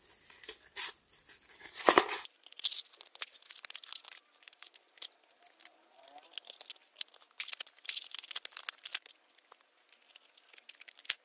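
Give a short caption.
Scissors cutting through cardboard.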